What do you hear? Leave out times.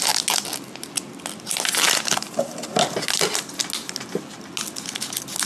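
Trading card pack wrapper crinkling and tearing as it is opened, in several bursts, with cards being handled.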